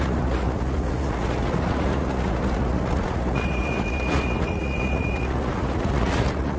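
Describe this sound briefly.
Wind rushing over the microphone of a moving motorbike: a loud, steady roar of wind noise with no letup.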